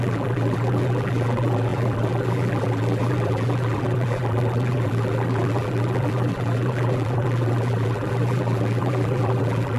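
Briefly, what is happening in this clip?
Film projector running: a steady motor and fan hum with a constant low drone and an even hiss.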